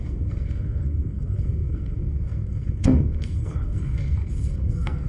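Hands working a length of PEX tubing into a brass SharkBite push-fit tee, with one sharp knock about three seconds in and a few faint ticks over a steady low rumble.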